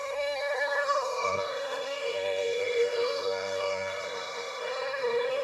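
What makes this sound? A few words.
siren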